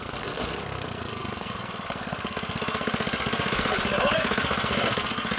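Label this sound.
small engine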